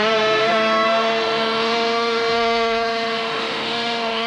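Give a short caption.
Evinrude V4 two-stroke racing outboard, a 90-cubic-inch four-cylinder with tuned stacker exhausts, running just after being hand-cranked. Its revs waver up and down, hold steady.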